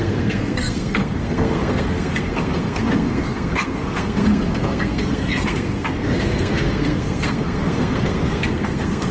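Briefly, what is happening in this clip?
Freight train of enclosed autorack cars rolling past: a steady loud rumble of steel wheels on the rails, with frequent clicks and clacks of the wheels.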